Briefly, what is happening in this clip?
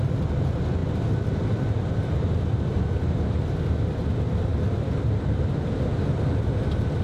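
Airbus A320 heard from the cockpit during its landing rollout: a loud, steady, deep rumble of the airliner decelerating on the runway after touchdown.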